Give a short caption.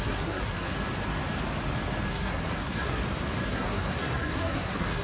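Steady outdoor city traffic noise: an even, low rumble with a faint steady high tone running through it.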